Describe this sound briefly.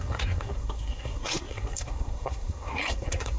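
Close-miked eating of a soft dessert.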